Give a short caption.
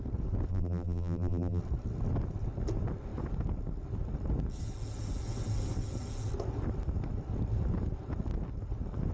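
Wind buffeting the microphone of a moving camera, a loud, continuous low rumble.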